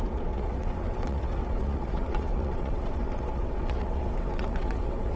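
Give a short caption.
Wind rushing over the microphone of a camera riding on a moving road bike, a steady low rumble mixed with tyre noise on the pavement, with a few short clicks and knocks along the way.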